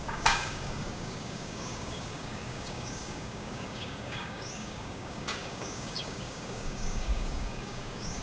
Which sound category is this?
Soundscapes > Urban